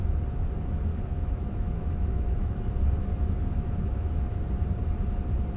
Saint-Maurice de Beynost, Express Regional Train.
Le TER Lyon-Ambérieu vers Saint-Maurice de Beynost.
Miribel, France, 11 November 2010, ~11:00